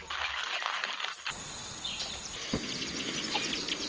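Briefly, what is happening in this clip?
Birds singing and calling in a morning chorus, many short chirps and whistles, with a thin high buzz repeating in pulses.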